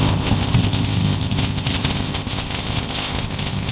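Pickup truck driving, heard from inside the cab: a steady low engine hum under an even hiss of tyres and road noise.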